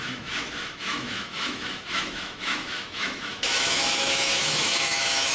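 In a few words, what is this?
angle grinder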